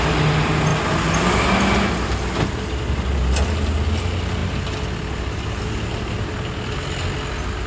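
Diesel engine of heavy road-building machinery running, loudest at first and dying down over the following seconds, with a couple of faint knocks a few seconds in.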